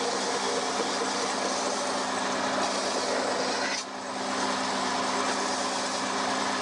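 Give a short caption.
Stationary belt sander running steadily, its motor humming under the hiss of a wooden box being sanded on the moving belt.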